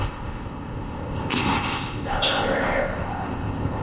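A single sharp crack of an airsoft gun shot about one and a half seconds in, followed by faint distant shouting.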